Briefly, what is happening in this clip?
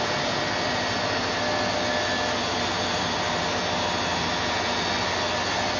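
Deckel Maho CNC machining centre running: a steady mechanical hiss with even humming tones.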